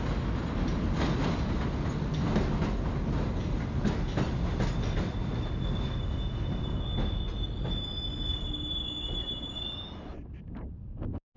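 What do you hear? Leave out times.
R62A subway train on an elevated line: wheels clicking over the rail joints under a steady rumble.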